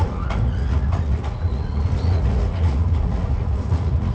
Anykščiai, Lithuania, in a train
tourist train stops at the crossroads